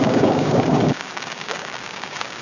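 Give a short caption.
Steady rain falling on a flooded street, a continuous hiss of drops on standing water.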